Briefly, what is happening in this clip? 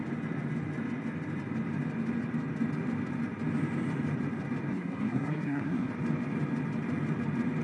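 Steady low hum of an air fryer's fan running while it preheats, even and unbroken.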